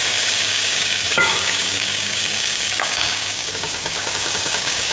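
Whole mushrooms and garlic cloves sizzling steadily in hot olive oil in a stainless steel pan as they brown, with a few short knocks about a second and a half and three seconds in.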